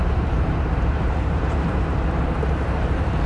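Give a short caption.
Inland cargo vessels' diesel engines giving a steady low drone as they pass on the river, over a steady rushing hiss.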